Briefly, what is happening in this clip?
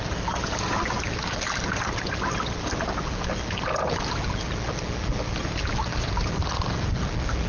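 Steady low rumble and water sounds around a small fishing boat at sea, with a few light knocks scattered through.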